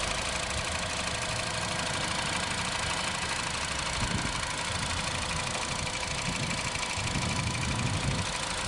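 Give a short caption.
Honda CR-Z's 1.5-litre four-cylinder gasoline engine idling steadily under the open hood.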